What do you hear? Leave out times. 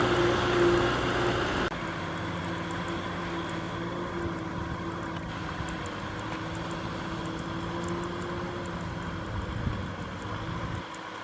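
Kubota M6040SU tractor's diesel engine running steadily under load while it tows a loaded trailer. It fades as the tractor moves away.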